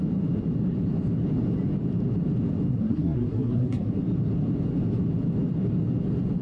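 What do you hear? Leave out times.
Airbus A330-343E airliner in flight, heard from inside the cabin: a loud, steady low rumble of its Rolls-Royce Trent 700 engines and the rushing air, with a faint steady high whine above it.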